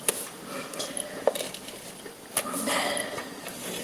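Stampin' Up Seal adhesive tape runner being rolled across a small piece of patterned paper: faint clicks, then a short rasping run about three seconds in.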